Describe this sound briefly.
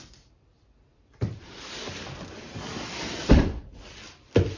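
Unpacking noise: plastic bags and cardboard packaging rustling as they are handled, broken by several sharp knocks and thuds as items are set down on the wooden floor.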